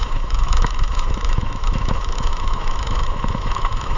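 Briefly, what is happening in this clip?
Motorcycle engine running steadily under a continuous rush of noise, with no pauses or changes.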